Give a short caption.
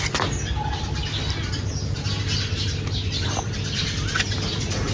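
Birds chirping faintly and repeatedly.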